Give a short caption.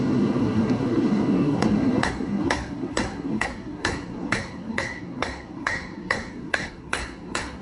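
Hand hammer striking red-hot steel on an anvil, drawing out the tip of a scribe.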